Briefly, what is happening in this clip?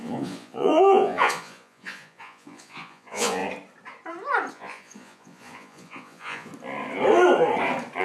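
Two dogs play-fighting, giving howl-like yowls and barks in repeated bursts.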